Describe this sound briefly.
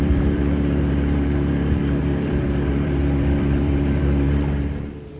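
Boat motor running steadily, loud and close.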